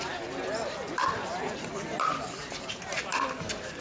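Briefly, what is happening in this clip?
Pickleball rallies.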